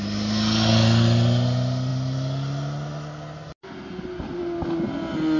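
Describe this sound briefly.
Sport motorcycle engines as the bikes pass one after another through a bend. The engine notes rise and fall as the riders rev and accelerate out of the turn, and the sound breaks off abruptly a few times between passes.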